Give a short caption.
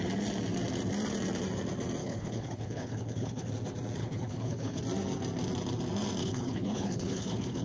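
Race car engines running.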